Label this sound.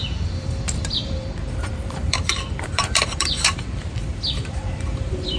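metal clinks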